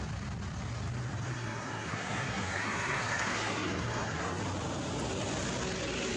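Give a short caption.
Heavily loaded Hino diesel trucks climbing uphill, their engines labouring under load with a steady low drone.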